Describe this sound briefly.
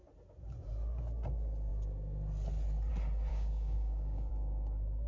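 2020 Mazda 3 engine being push-button started, heard from inside the cabin: a few faint clicks.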